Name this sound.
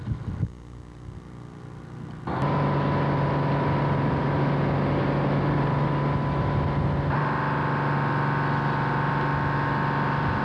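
boat engine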